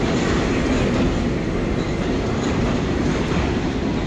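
R68A subway train leaving an underground station, its wheels and cars making a loud, steady rumble on the rails as the last cars pass and it heads into the tunnel.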